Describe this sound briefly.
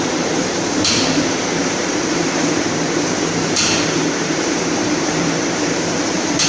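A JINLUN 10-foot spindleless veneer peeling lathe running steadily, a loud mechanical noise with a thin high whine.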